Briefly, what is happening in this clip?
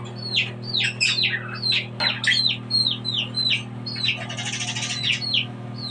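Many pet parrots calling together.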